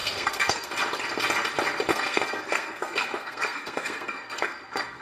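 Audience applauding: dense clapping that starts all at once and fades away over about five seconds.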